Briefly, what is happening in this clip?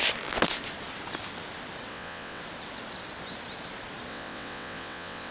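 Steady outdoor hiss.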